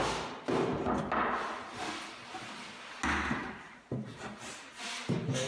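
A series of sharp knocks and thuds, five or six of them at uneven intervals, with some rubbing noise in between.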